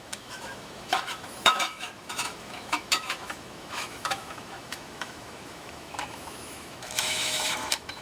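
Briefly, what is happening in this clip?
Sheet-metal parts of an HVAC evaporator coil clattering and scraping as they are handled.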